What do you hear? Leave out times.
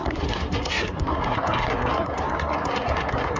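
Blizzard wind from a bomb cyclone buffeting the microphone: a heavy, unbroken low rumble under gusty hiss.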